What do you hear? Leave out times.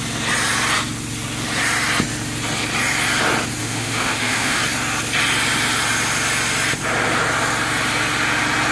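Truck-mounted extraction unit sucking air and water through a handheld upholstery tool on a microfiber chair.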